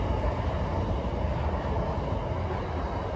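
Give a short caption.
Container wagons of a long intermodal freight train rolling past: a steady rumble and clatter of steel wheels on the rails.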